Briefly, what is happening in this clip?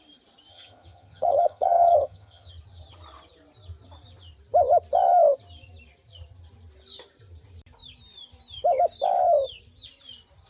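Spotted dove cooing.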